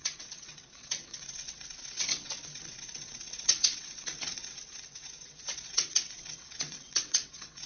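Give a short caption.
Bicycle drivetrain turned by hand to test newly fitted gear shifters: the chain running over the 8-speed rear cassette and through the rear derailleur.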